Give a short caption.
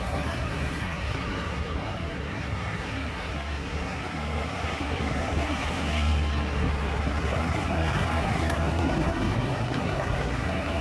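Road traffic passing: the engines and tyres of cars, auto-rickshaws and motor scooters, a steady rumble that swells and eases as vehicles go by.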